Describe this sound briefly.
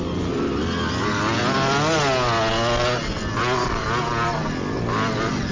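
Two-stroke motocross dirt bike engine, heard up close from a camera on the bike, revving hard. Its pitch climbs and drops several times as the throttle is opened and shut.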